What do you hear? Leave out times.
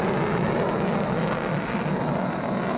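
An F-35A Lightning II's single afterburning turbofan runs in afterburner as the jet climbs away after a pass. Its roar falls in pitch and fades steadily.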